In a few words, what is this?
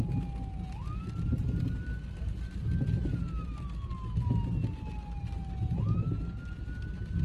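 police siren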